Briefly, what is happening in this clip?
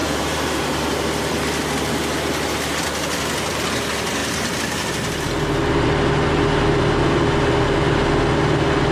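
Tractor engine running steadily while pulling a Gehl 1475 round baler through the hay.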